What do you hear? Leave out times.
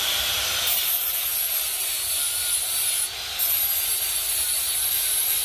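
Electric angle grinder grinding a steel knife blade, a continuous abrasive rasp over the motor's high whine, which sags and recovers over and over as the disc is pressed on and eased off the metal.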